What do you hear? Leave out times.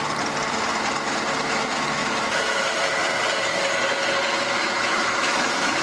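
A 5/8-inch end mill on a vertical milling machine cutting a slot in a forged steel spring hanger, the spindle and cut running steadily as the table is fed back and forth.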